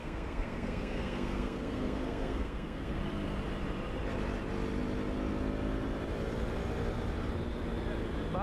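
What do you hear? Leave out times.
KTM RC 200's single-cylinder engine running steadily under way, its note drifting gently up and down, with wind rumbling on the microphone.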